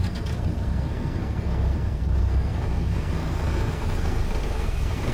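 Engine of an open safari game-drive vehicle running with a steady low rumble.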